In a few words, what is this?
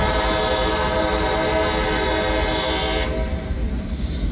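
train horn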